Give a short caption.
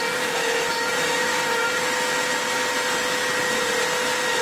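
CNC router's Makita trim-router spindle running at a steady high-pitched whine, its bit cutting into an MDF spoil board with a dry, even rasping noise.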